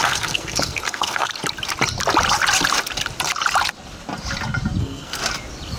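Water splashing and trickling in a metal basin as hands scrub a raw whole chicken. The splashing cuts off abruptly about three and a half seconds in, leaving a quieter stretch.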